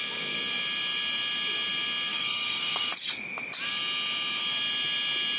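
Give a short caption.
Xiaomi Smate ST-R101 rotary electric shaver running with a steady high whine from its 4500 RPM motor, sounding smooth.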